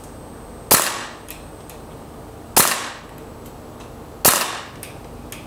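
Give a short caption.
VFC KAC SR-25 gas blowback airsoft rifle firing single shots on green gas with its suppressor off.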